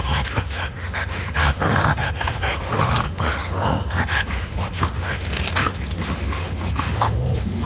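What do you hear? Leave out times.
French bulldogs, adults and puppies, making short vocal sounds as they play together, with many scattered sharp clicks and scuffles among them.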